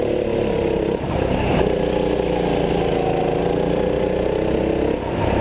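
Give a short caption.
Go-kart engine running hard around a lap, heard from the driver's seat, its pitch rising and falling again and again as the kart speeds up and slows for corners.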